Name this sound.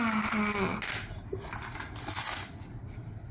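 child voice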